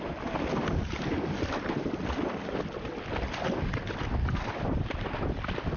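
Wind buffeting and rubbing, bumping handling noise from a GoPro mounted in a harness on a moving Labrador retriever's back, with a steady low rumble and many small knocks.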